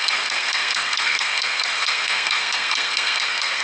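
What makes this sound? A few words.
kitchen timer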